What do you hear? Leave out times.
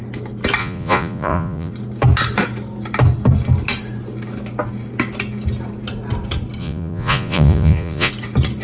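Irregular clinks, taps and knocks of kitchen utensils against a mixing bowl, as cold butter is worked into flour for biscuit dough.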